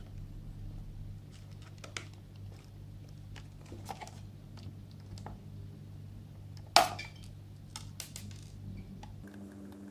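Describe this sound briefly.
Plastic case of a screwdriver bit set being handled and pried open: scattered light clicks and snaps.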